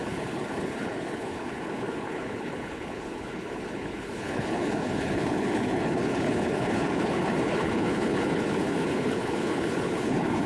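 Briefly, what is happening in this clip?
Ocean surf breaking and washing up the beach.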